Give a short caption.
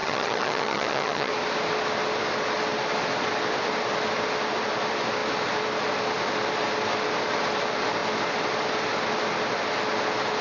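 Laser cutting machine running while it cuts a stone tile: a steady fan-like rush with a constant hum, unchanging throughout.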